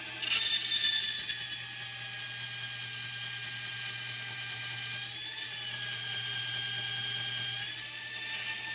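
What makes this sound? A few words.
bandsaw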